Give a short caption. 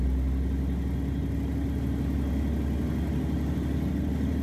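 Mercedes-Benz O305 city bus heard from inside the cabin while under way: the diesel engine runs steadily.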